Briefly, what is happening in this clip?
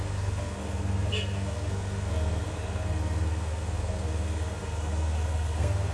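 Heavy diesel engine of a railway recovery crane running steadily under load as it lifts a derailed locomotive, a deep drone that steps up and down in strength a few times.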